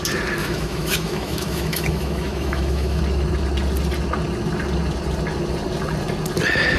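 Light handling noises from ration food packets: a few soft clicks over a faint steady hum, then a short rustle a little after six seconds in.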